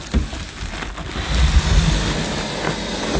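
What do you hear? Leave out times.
Plastic wrapping crinkling and a cardboard box scraping and rubbing as a bagged upright vacuum cleaner and its packing are pulled out of the carton.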